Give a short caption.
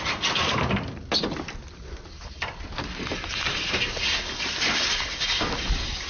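Rusty corrugated tin sheets and old weathered boards being lifted and shifted by hand over dry grass: metal scraping and rattling and wood clattering.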